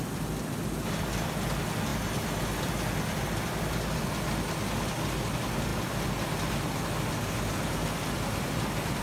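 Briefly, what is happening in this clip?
Combine harvester running steadily while cutting grain.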